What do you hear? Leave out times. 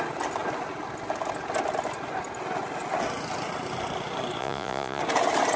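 Small motorcycle engine running steadily while riding along a rough road.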